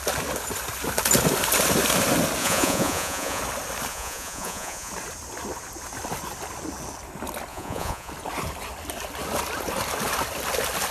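An Irish Setter splashing into a fast-flowing creek, loudest about one and a half seconds in, then swimming and wading through the water.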